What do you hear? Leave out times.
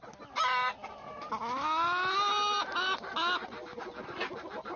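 A flock of white silkie chickens clucking and calling.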